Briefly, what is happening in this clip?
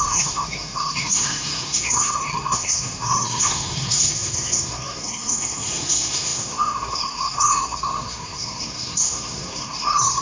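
Outdoor birdsong: several birds chirping and calling, with a repeated warbling call and scattered sharp high chirps.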